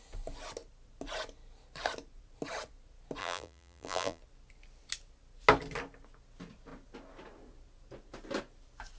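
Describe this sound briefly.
Shrink-wrapped 2017 Topps Tier One hobby boxes being shuffled and restacked by hand.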